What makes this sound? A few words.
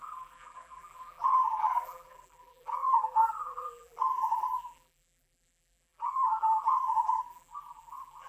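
zebra dove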